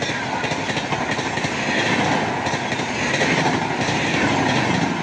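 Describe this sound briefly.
Passenger coaches of an Indian express train clattering past at speed over the rails.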